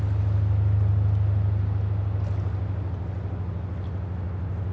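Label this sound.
tugboat engine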